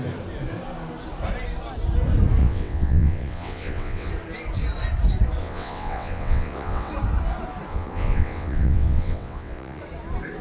Rua 25 de Março - Centro, São Paulo - SP, 01021-200, Brasil - 25 de Março
Gravação realizada na rua 25 de Março, maior centro comercial da América Latina.